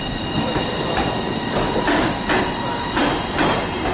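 Lastochka electric train on the next track, with a steady rumble and a high whine of several steady tones. Its wheels clack over rail joints again and again, often in pairs.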